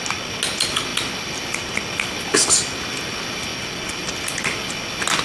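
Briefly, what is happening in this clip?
Cat crunching dry kibble, with sharp crunches in two bursts.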